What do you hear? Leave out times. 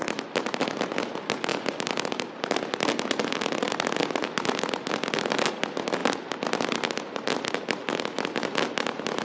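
Fireworks castillo.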